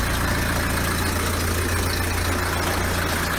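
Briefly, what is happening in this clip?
Mercedes-Benz W124 200D's four-cylinder diesel (OM601) idling steadily.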